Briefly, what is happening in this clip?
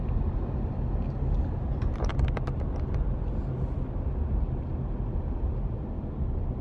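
Car driving along a street, a steady low rumble of engine and road noise.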